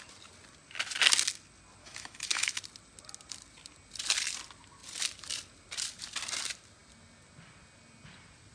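Leaves crunching and rustling in about six short bursts, the loudest about half a second in; the bursts stop near the end.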